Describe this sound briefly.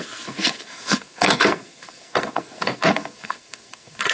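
Handling and unpacking a cardboard software box: clear plastic wrapping crinkling and tearing, with scattered sharp taps and knocks as the box is moved about.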